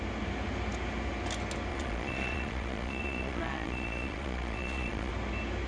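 A vehicle's reversing alarm beeping about five times, one high beep roughly every 0.8 s, starting about two seconds in, over a steady low engine drone.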